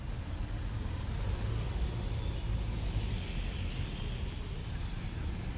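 Steady outdoor noise of heavy rain over a flooded street, under a low rumble of road traffic.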